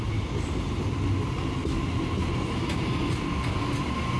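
Sydney Trains Waratah double-deck electric train running along the platform: a steady low rumble with sharp clicks of wheels over rail joints. A steady high whine sets in near the end.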